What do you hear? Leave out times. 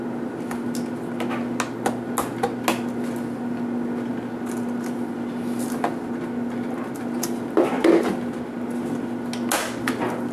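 Scattered sharp plastic clicks and snaps as a Gateway SA8 laptop's keyboard bezel strip is pried loose with a tool and the keyboard is worked free.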